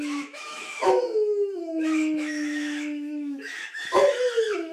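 Dog howling in long drawn-out howls, each starting higher, sliding down and then holding a low steady note. One howl ends early, a full one starts about a second in, and another begins near the end. The dog is howling in response to a phone ringing.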